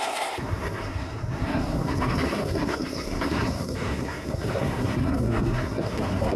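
Handheld propane torch burning with a steady hiss against a brass radiator tank, heating the seam so the solder will flow into a leak. The sound fills out about half a second in and rises briefly near the end.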